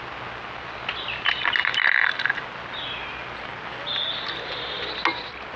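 A small metal tin of suet pellets being knocked about on the logs by a feeding blackbird: a burst of clatter and rattling about one and a half seconds in, then a single sharp tap later on. Faint high bird calls sound in the background.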